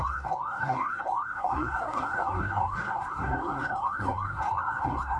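Police car siren in a fast yelp, its pitch rising and falling several times a second without a break.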